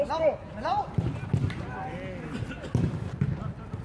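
A football being kicked during play: four sharp thuds, two about one and a half seconds in, and two more near the three-second mark, among players' shouts.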